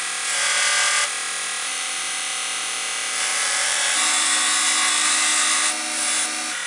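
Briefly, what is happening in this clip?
Belt grinder running as a forged wrought iron san mai knife blade is ground on its abrasive belt before heat treatment: a steady grinding hiss over the motor's hum.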